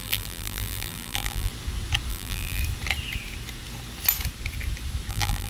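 Light, scattered metallic clicks of a wrench and feeler gauge working on a Briggs & Stratton single-cylinder engine's rocker arms while the valve lash is being set, with one sharper clink about four seconds in. A low rumble sits underneath.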